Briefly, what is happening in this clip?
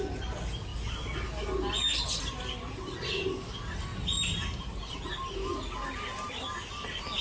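Birds chirping and calling over a steady low background din.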